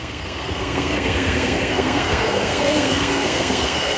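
Four-car Aoimori Railway electric train passing close by, its wheels running on the rails. The sound grows louder as it nears, is loudest about three seconds in, then starts to fade.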